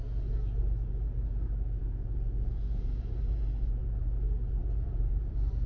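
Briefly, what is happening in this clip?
Bangkok BTS Skytrain carriage running, heard from inside: a steady low rumble.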